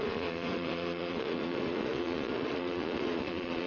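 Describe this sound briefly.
Ducati Panigale 1199R's L-twin engine droning steadily at full speed in sixth gear, near 300 km/h, under heavy wind noise as heard from the rider's seat.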